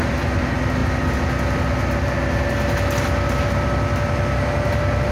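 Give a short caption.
Inside a Stagecoach Gold bus on the move: steady low engine and road rumble, with a faint tone that drifts slowly in pitch and a few short rattles from the body and fittings.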